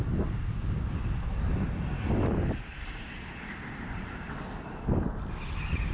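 Wind buffeting the microphone, a loud low rumble that eases about halfway through, with a brief knock near the end.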